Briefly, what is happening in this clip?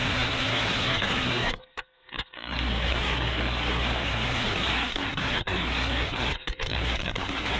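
Loud, steady static hiss with a faint low hum, cutting out briefly to silence a few times: the audio channel of an analog FPV video downlink from a micro camera-transmitter, recorded at the receiver.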